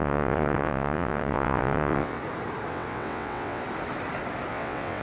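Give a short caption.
A steady rushing noise.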